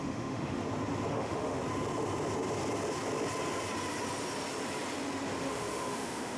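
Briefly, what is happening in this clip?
Freight train passing at speed.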